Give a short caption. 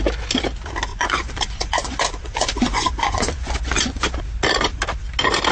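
Dishes and cutlery being put away by hand: irregular clinks and clatters of plates, cups and silverware set down on the counter and into cabinet shelves.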